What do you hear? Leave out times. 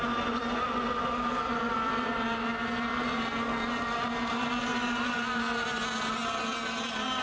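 Radio-controlled racing boats running flat out, their motors making a steady buzz whose pitch dips and rises slightly as they round the course.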